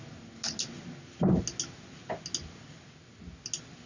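Light, scattered clicks of computer controls at a desk, a handful over the four seconds, with a soft thump about one and a half seconds in.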